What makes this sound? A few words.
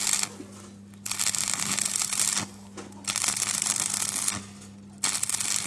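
arc welding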